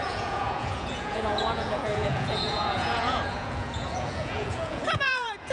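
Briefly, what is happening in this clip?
Basketball bouncing and sneakers squeaking in short bursts on a hardwood gym floor during a game, under steady spectator chatter in a large hall.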